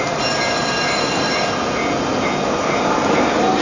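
A stationary JR East E231-series electric commuter train standing at a station platform with its onboard equipment running: a steady hum and hiss, with a set of high, steady whining tones sounding for about a second shortly after the start.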